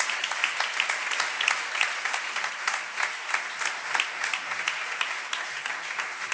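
Seated audience applauding: many hands clapping in a dense, even patter.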